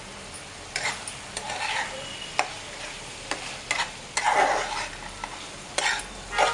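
Spatula stirring and scraping prawn curry around a nonstick pan: a run of irregular scrapes starting about a second in, over a low steady sizzle of the curry cooking.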